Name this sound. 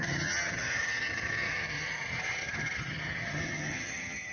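buggy engine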